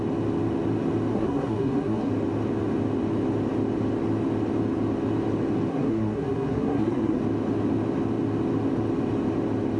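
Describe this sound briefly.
Mercedes-Benz W124 engine running steadily with road noise while driving.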